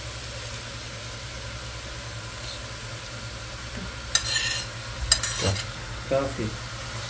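Fork scraping against a plate as chopped herbs and green onions are pushed into a pot of frying chicken, over a steady faint sizzle. A few short scrapes and clinks come in the second half.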